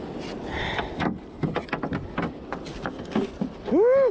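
Knocks and taps on the boat as gear and the landed catch are handled aboard, followed near the end by a loud high call whose pitch rises and falls three times.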